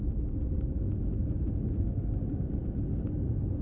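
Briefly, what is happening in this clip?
Airbus A321neo landing heard from inside the cabin.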